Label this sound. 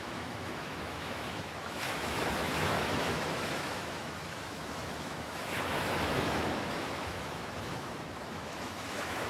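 ocean waves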